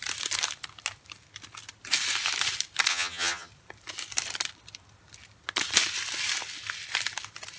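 Clear plastic bags of diamond-painting drills crinkling as they are handled, in irregular bouts with a quieter pause near the middle.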